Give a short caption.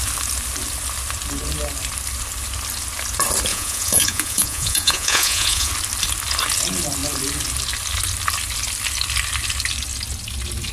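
Sliced onions frying in oil in an aluminium wok, sizzling steadily while a wire skimmer scrapes and stirs them. After a quieter stretch comes a quick run of knocks.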